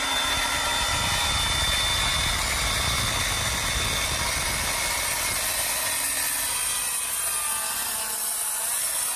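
Electric miter saw (chop saw) running at full speed with its blade fed slowly across the grain of a thick wooden board: a steady motor whine over continuous cutting noise.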